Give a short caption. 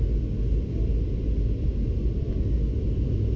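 Steady low rumble inside the cabin of a Boeing 737-800 on final approach: its CFM56 turbofan engines and the airflow, heard from a seat over the wing.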